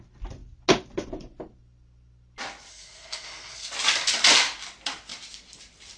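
A cat tree toppling over with a cat on it, with a loud crash a little over half a second in among several lighter knocks. Then, from about two and a half seconds in, a stretch of rustling and clatter as a dog pulls something off a kitchen counter.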